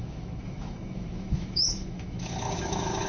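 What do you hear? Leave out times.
Gree air-conditioner condenser fan's double-ball-bearing motor spinning a 16-inch plastic blade: a steady rush of air over a motor hum.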